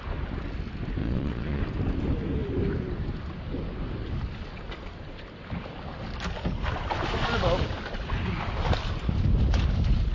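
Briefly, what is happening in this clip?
Wind buffeting the microphone over the sound of sea water washing along a boat's hull, gusting up and down.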